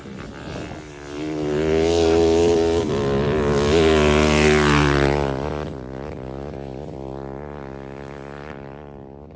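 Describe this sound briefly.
A freshly built four-valve Honda XRM 125 single-cylinder motorcycle on its break-in ride.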